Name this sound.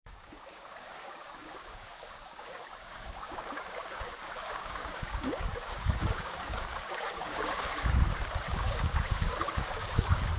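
stream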